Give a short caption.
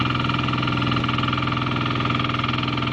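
Single-cylinder diesel engine of a two-wheel hand tractor with cage wheels, running steadily under load while plowing a flooded rice paddy.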